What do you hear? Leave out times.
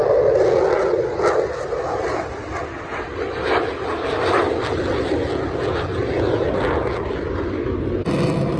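Aircraft flyovers in three cuts. First come the engines of propeller-driven aerobatic planes passing with a falling pitch.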